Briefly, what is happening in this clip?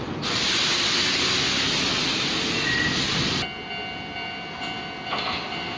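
Hanshin Railway red-and-cream electric train running past at close range: wheels on rail and motor noise. A loud stretch starts and cuts off abruptly early on. After a quieter spell with a steady whine.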